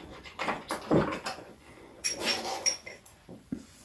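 Brief handling noises from the steel plane iron and its packing being taken out and turned over in the hands: a few short rustles and knocks with a faint high metallic ring about two seconds in.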